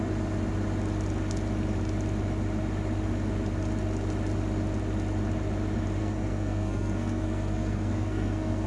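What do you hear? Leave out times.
An engine running steadily at an even speed.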